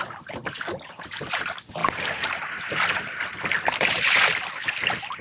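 Water sloshing and splashing around a fishing kayak, with small knocks from handling in the boat and one sharp click about two seconds in; wind on the microphone.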